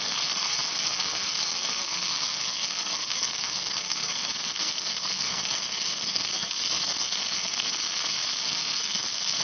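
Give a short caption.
Flux-cored wire-feed welding arc laying a fill pass in a joint between steel angles: a steady, high-pitched hissing crackle that starts abruptly as the arc is struck and holds even throughout.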